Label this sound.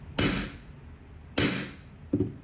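hammer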